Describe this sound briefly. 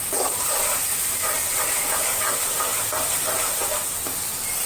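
Sliced onions, garlic and ginger-garlic paste sizzling in hot oil in a metal kadai, with a steady high hiss.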